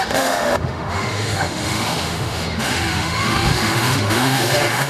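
Motocross motorcycle engines running and revving, their pitch rising and falling, with a sharp drop in revs in the first second.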